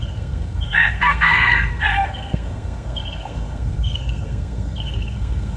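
A red junglefowl rooster crowing once, about a second in: a short crow lasting just over a second. Behind it, a faint high, short chirp repeats a little more than once a second.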